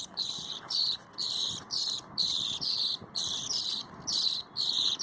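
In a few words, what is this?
budgerigar chick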